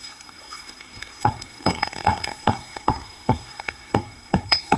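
Heavy pestle pounding whole spices in a stone mortar: about ten sharp, even knocks, roughly two and a half a second, starting about one and a half seconds in.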